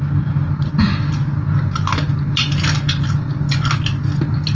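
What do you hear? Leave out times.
Close-up chewing and mouth sounds of someone eating papaya salad, with scattered small crunches and clicks over a steady low hum.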